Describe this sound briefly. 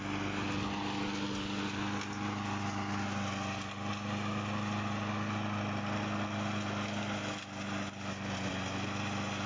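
Small lawnmower engine running steadily at high revs on pure ethanol fuel.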